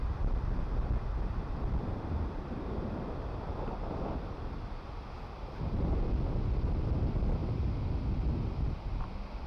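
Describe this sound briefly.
Wind buffeting a GoPro Hero 4 Silver's microphone.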